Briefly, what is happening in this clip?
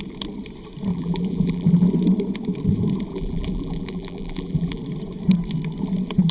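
Underwater ambience over a coral reef: a steady rushing, swelling water noise heard through the submerged camera, with a dense crackle of faint clicks above it.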